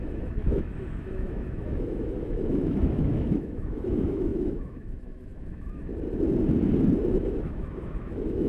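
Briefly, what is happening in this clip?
Wind buffeting the camera microphone in the airflow of a tandem paraglider in flight.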